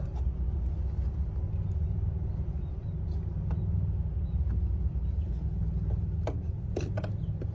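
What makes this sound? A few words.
rooster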